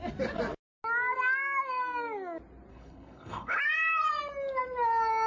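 Orange tabby cat yowling in two long, drawn-out cries while a goose grips its head in its beak. The first cry falls in pitch; the second rises, then slowly sinks.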